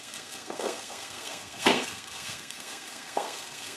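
Clear plastic packaging being handled, crinkling and rustling, with one sharper, louder crinkle about two seconds in and smaller ones near the start and end.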